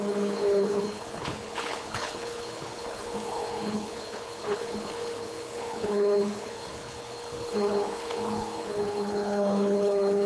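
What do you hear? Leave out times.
Eureka Maxima bagless upright vacuum cleaner running on a rug.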